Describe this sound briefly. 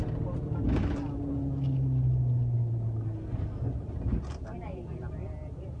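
Bus engine and road noise heard inside a moving bus cabin.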